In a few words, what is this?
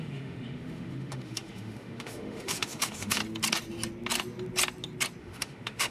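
woodworking hand tool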